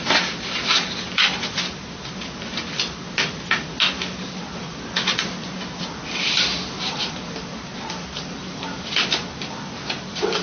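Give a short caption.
A sheet of origami paper being folded and creased by hand: irregular rustling and sliding.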